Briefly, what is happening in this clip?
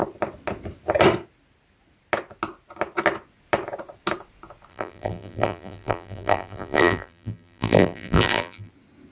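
Irregular small metallic clicks and scrapes of a screwdriver working a screw in the steel cover plate of a Hema pencil sharpener's three-jaw self-feeder chuck, with a few louder knocks among them.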